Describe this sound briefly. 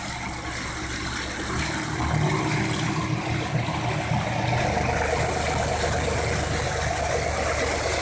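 Motorboat engine running under way, with water rushing in the wake.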